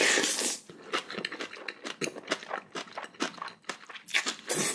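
A spoon scraping and clinking against a bowl as mixed bibimbap rice is pushed back together, a rapid string of clicks and scrapes, loudest in the first second and again near the end.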